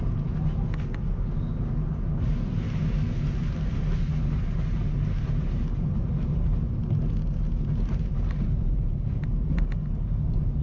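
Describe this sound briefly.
Steady low road and engine rumble of a car driving through light rain, heard inside the cabin, with tyre hiss on the wet road and a few scattered light ticks.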